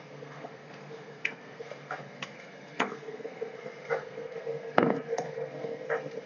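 Irregular clicks of a computer mouse and keyboard, about ten in all, the loudest about two-thirds of the way through, over a faint steady hum.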